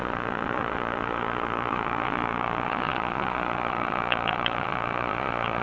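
Engine of the vehicle moving a mobile home, running steadily at idle, with a few short clicks about four seconds in.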